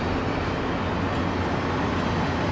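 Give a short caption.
CSX double-stack container train rolling past at about 30 mph: a steady rumble and rattle of the cars on the rails.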